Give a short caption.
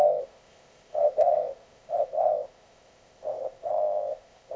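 Spotted dove cooing in quick runs of short, repeated bowing coos, one after another.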